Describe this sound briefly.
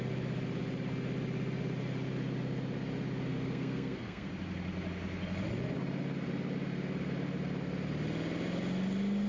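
The 455 Oldsmobile V8 of a 1976 Sidewinder jet boat running under way, loud and steady.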